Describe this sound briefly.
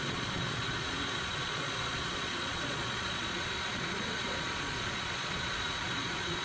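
Hair dryer running steadily: a constant rush of blown air with a thin, steady high-pitched whine from its motor.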